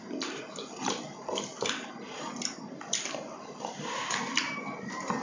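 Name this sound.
chewing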